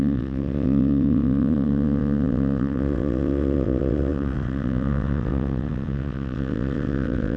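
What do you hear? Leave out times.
KTM EXC-F 250 Six Days' single-cylinder four-stroke engine under way close to the microphone, rising in pitch through the gears and dropping at each shift.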